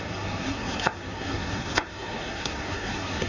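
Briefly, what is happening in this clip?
Chef's knife slicing a lemon on a plastic cutting board, the blade knocking on the board in single, unevenly spaced strokes, about seven in all. A steady low hum runs underneath.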